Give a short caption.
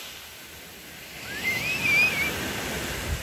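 Sea waves breaking and washing up a pebbly beach.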